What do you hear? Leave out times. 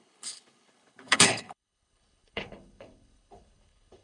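Items knocked about inside a refrigerator.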